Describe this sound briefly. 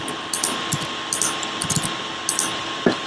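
Computer keyboard and mouse clicks, irregular scattered taps and clicks, the sound of keyboard shortcuts and mouse work at a computer.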